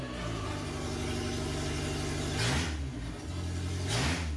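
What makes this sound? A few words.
car engine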